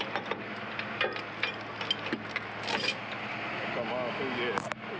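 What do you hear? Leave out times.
Heavy tow truck's diesel engine running steadily.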